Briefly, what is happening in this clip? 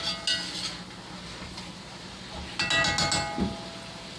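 A spoon clinking and scraping against a cast-iron Dutch oven while onion and ham are stirred, in short bursts with brief ringing.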